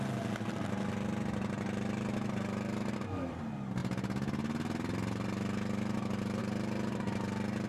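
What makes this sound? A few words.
car engine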